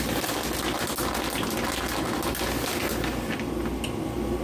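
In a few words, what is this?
plastic bag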